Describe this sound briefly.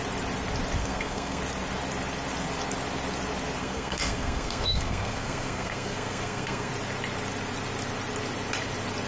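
Battered teasel gourd slices deep-frying in hot oil: a steady sizzle, with a few knocks and clicks from metal utensils against the pan.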